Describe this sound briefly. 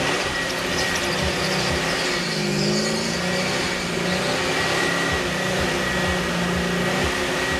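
Car engine held at high revs, its pitch rising and falling, with the tyres spinning in a smoky burnout and a steady high squeal over most of it.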